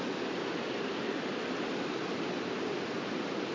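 Steady rush of a fast river running high over rocks and riffles.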